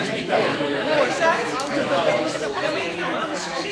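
Many people talking at once: overlapping conversations of a seated group split into small discussions, a steady hubbub of voices with no single speaker standing out.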